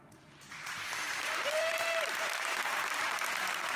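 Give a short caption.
The last of a concert band's final chord fades out.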